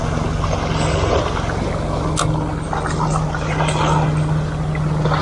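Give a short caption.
A motor's steady low drone over a wash of wind and water noise.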